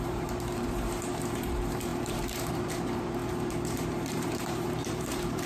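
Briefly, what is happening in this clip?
Light, scattered clicks and soft rustling of Pokémon booster packs being handled and stacked, over a steady low electrical hum.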